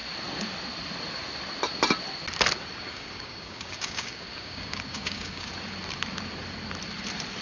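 Skewers being handled and laid onto aluminium foil on a camping table: light foil crinkles and small taps, with two sharper clicks between one and a half and two and a half seconds in. Under it runs a steady hiss with a constant high, thin tone.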